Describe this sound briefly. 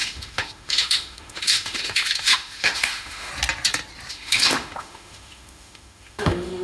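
Chinese pond turtle's claws scraping and tapping on a stainless steel basin as it climbs at the rim.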